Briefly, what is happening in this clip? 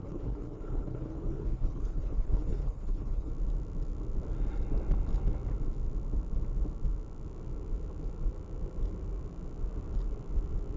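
Car driving along a wet road, heard from inside the cabin: a steady low rumble of engine and road noise.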